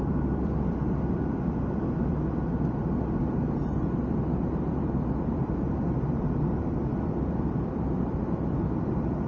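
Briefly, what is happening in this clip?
Jet airliner's engines and airflow heard from inside the passenger cabin in flight: a loud, steady, deep rushing noise with a faint constant whine above it.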